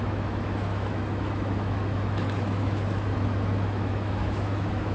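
Steady low hum with an even rushing noise over it, like machine or fan noise in a room, with a few faint small clicks a little before halfway.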